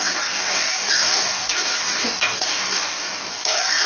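Minced mutton masala with softened tomatoes sizzling in a metal pot while a spoon stirs and scrapes through it, with a few sharp clinks of the spoon against the pot.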